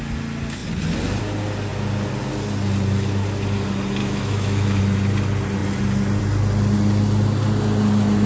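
Craftsman Z6000 zero-turn riding mower's engine running steadily while mowing, its note shifting about a second in and growing louder as the mower comes closer.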